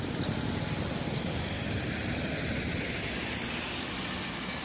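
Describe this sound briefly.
Interior running noise of a city bus on the move: a steady low rumble of engine and tyres with a rushing hiss on top.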